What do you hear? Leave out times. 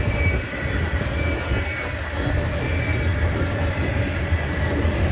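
Railroad tank cars of a freight oil train rolling past close by: a steady low rumble of steel wheels on rail, with a thin, steady wheel squeal above it.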